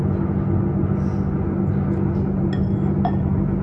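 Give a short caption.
Steady low hum with a few faint clinks of a metal spoon against a glass pie dish as dollops of whipped egg-white mixture are laid onto the pudding.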